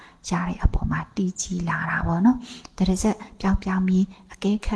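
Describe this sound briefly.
Only speech: a woman talking steadily in Burmese into a close microphone.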